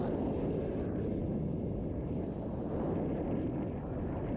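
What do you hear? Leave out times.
Breaking ocean surf and wind buffeting the microphone, a loud, steady rumble.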